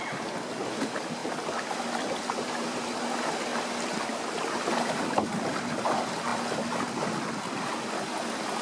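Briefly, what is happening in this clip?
Water rushing and churning along a log-flume channel, heard from onboard the boat as a steady, even wash of water noise.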